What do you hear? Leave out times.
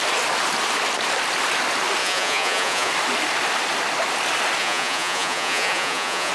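Sea water washing gently against breakwater rocks and concrete tetrapods, as a steady, soft wash of water.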